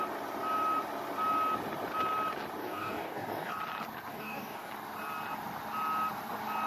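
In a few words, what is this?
backup alarm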